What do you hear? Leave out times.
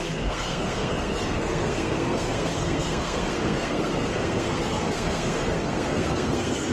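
R160A-1 subway train with Alstom ONIX propulsion pulling out of the station.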